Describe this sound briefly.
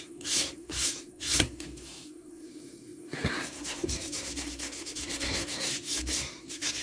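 A small pad rubbed by hand, back and forth over a stained wooden board: dry, scratchy rubbing in quick strokes.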